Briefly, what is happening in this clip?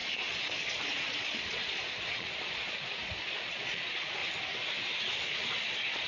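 Batter-coated eggplant slices sizzling steadily in hot oil in a metal kadai.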